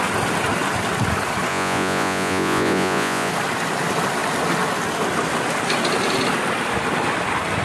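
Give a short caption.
Water gushing steadily from a solar tubewell's 4-inch delivery pipe and splashing into a concrete tank, the pump running at full flow.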